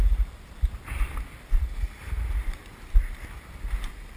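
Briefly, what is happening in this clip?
Wind buffeting a skier's action-camera microphone in an uneven low rumble, over the faint hiss of skis sliding on packed snow.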